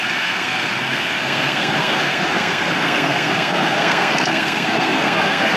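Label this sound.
ambient noise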